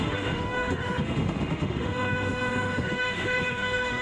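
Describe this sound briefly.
Car horns honking in long, held blasts broken by short pauses: celebratory convoy honking. There is steady road and wind noise from a moving car underneath.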